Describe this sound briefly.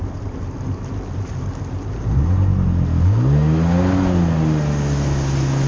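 2000 Sea-Doo GS personal watercraft's two-stroke engine running low at idle with water and wind noise.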